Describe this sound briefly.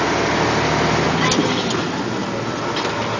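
Steady engine and road noise of a moving car heard from inside the cabin, with a few sharp clicks.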